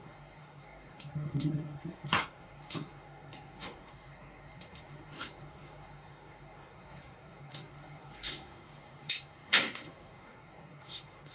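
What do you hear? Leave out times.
Metal spatulas tapping, chopping and scraping on an ice cream roll cold plate, in scattered sharp clicks with a few short bouts of scraping. A steady low hum runs underneath.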